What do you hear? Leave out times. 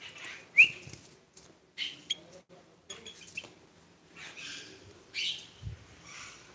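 Sooty-headed bulbul (kutilang) giving short, scattered chirps, with a few quick rising whistles.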